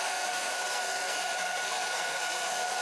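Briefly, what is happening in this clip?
Conair hand-held hair dryer switched on, running steadily with a high whine over its rushing air.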